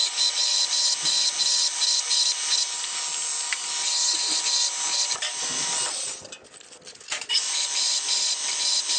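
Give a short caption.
A vertical bandsaw cutting a circle out of thin aluminium sheet, a dense scraping rasp.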